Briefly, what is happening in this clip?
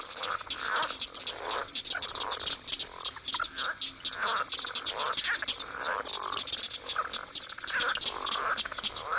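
Mating chorus of many southern leopard frogs (Rana utricularia).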